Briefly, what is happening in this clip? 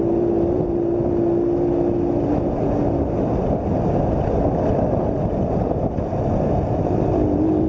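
Honda CG Titan 125's single-cylinder four-stroke engine running at a steady cruising speed, with wind buffeting the camera microphone. The engine's steady note fades in and out a few times under the rush of wind and road noise.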